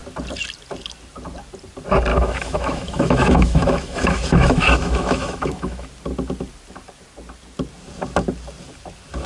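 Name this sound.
fish handling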